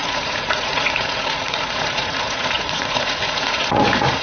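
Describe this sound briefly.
Tempura-battered banana fritters frying in an electric deep fat fryer: a steady sizzling hiss of the hot oil with small crackles.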